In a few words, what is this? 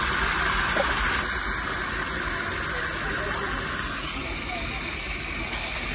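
running water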